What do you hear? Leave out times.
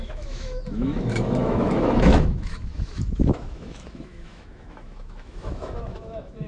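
Close handling of clothing and cardboard boxes: repeated rustles and small knocks of fabric and card, with voices in the background.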